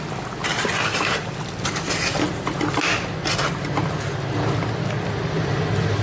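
Water pouring into mutton curry in a kadai, then a spoon stirring and scraping the pan, with a sharp clink of spoon on pan about two and a half seconds in and a few lighter knocks after. A low steady hum runs underneath.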